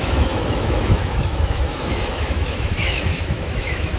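Heavy sea surf breaking and washing against coastal limestone rocks, a steady rumbling roar of waves, with wind buffeting the microphone. A few short bird chirps sound over it, about two and three seconds in.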